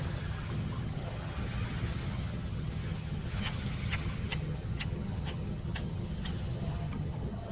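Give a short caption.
A steady chorus of insects, buzzing on two high tones.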